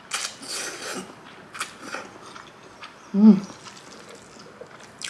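A person chewing a mouthful of soft instant noodles, with short wet smacking mouth noises scattered through, and a brief closed-mouth "mm" hum about three seconds in.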